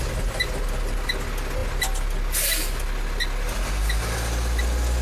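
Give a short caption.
The Cummins diesel engine of a 2005 Autocar Xpeditor garbage truck running under way, heard inside the cab.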